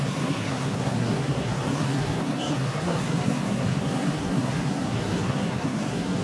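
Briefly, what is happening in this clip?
Small motorboat under way: its engine runs at a steady hum while water and wind rush past in an even wash. Now and then a faint gull call cuts through.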